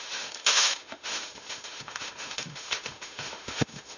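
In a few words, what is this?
spray can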